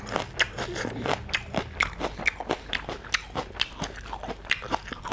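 A person chewing a mouthful of food close to the microphone, with wet smacking clicks about four a second.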